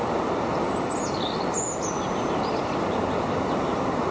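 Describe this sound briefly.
Steady rush of flowing river water, with a few high bird calls over it.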